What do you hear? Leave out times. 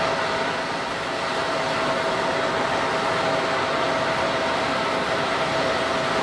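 Jet airliner's turbofan engines running steadily: an even roar with a constant whine through it.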